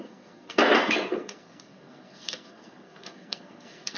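Metal engine parts and hand tools clinking and clattering during an engine teardown, with one loud clatter about a second in and a few light clicks after.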